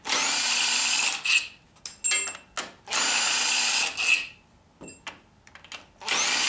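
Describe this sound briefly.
Small cordless impact gun spinning out a BMW N54's bedplate bolts, which were already broken loose with a breaker bar.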